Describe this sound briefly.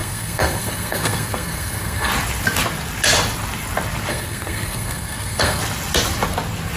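Wooden spatula stirring greens and minced pork in a metal wok.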